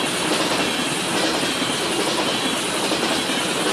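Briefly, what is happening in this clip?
Freight train of tank cars rolling along the track: the steady noise of steel wheels running on rail.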